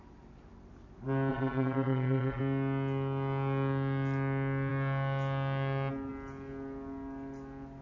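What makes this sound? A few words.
ship foghorn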